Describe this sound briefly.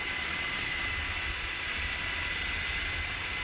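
Helicopter hovering, heard from its open cabin door: a steady rotor and engine noise with a deep rumble underneath.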